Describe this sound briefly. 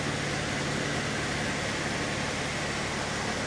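Cessna 152's four-cylinder Lycoming engine and propeller droning steadily, heard inside the small cabin with a strong hiss of airflow.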